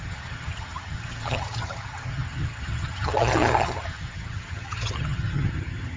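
Water splashing and trickling as a gill net with small fish in it is pulled out of a stream by hand, with the biggest splash about three seconds in, over a low rumble.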